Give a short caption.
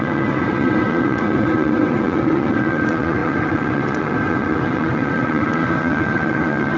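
Powder-coating spray gun and its air supply running steadily: a continuous rush of air with a steady hum underneath.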